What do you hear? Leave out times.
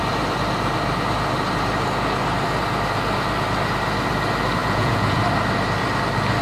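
A fire engine's motor running steadily with a low hum.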